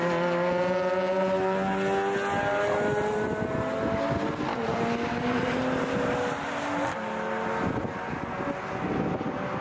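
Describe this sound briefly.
Several cars' engines running hard around a track, their pitch repeatedly climbing under acceleration and dropping back, with more than one engine heard at once.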